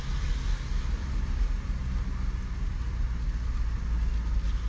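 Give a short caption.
Taxi's engine and road noise heard from inside the cabin while driving: a steady low rumble.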